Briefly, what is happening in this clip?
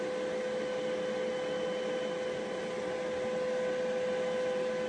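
Domestic vacuum cleaner running steadily, its hose nozzle sealed into plastic film wrapped around a foam cushion, sucking the air out so the film pulls tight and compresses the foam. The motor's whine grows slightly louder as the airflow is choked.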